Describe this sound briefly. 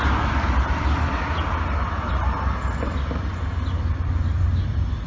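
Steady rumble of road traffic.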